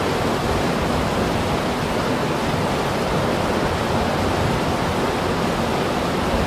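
Steady rainfall: an even, unbroken hiss of rain coming down.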